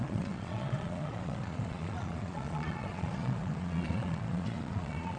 W Fort St, Detroit, MI, USA - street
Michigan, United States